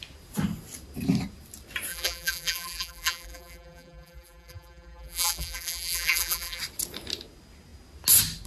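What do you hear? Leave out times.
Close-miked mealtime handling of dishes, cutlery and food: scattered soft clicks and rustles.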